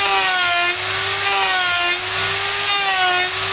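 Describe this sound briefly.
Bosch 500 router spinning steadily with its bit cutting into hardwood, under the CNC's stepper motors driving the trapezoidal lead screws.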